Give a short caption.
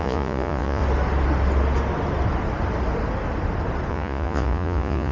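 Street ambience of road traffic: cars running past with a steady low rumble under the murmur of pedestrians' voices.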